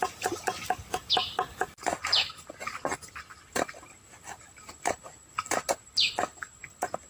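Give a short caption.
A cleaver chopping on a thick wooden chopping block.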